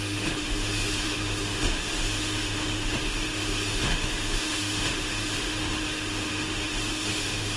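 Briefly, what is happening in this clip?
Outboard motor on a small aluminium boat running steadily at speed, with rushing water and spray and sharp knocks now and then as the hull slams into the chop.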